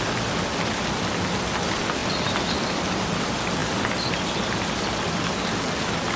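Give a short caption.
Steady recorded rain falling in an even, continuous patter, with a steady low tone underneath.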